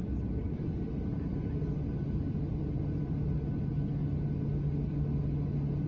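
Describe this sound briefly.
Cabin noise inside a taxiing Boeing 737-800, its CFM56-7B engines at low taxi power giving a steady hum over a rumble.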